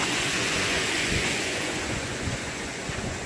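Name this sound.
creek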